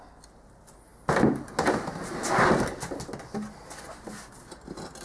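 Handling of a freshly poured sand-casting mould in a plastic tub. About half a second in there is a heavy thump, then a loud scrape and crumble of foundry sand, followed by lighter knocks and rustling.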